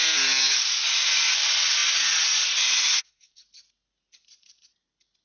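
Angle grinder with an abrasive cut-off disc running and cutting under load, a dense grinding hiss over a motor whine that shifts in pitch. It stops abruptly about three seconds in, leaving a few faint clicks.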